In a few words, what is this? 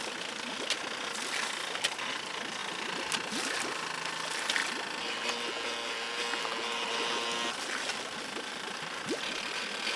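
hoe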